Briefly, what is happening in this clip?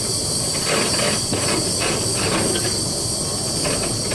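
Cab sound of a 1925 La Meuse steam locomotive under way: a steady hiss of steam with irregular clicks, knocks and rattles from the running engine.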